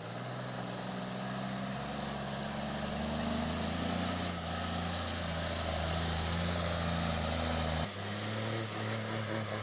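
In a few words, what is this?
truck engine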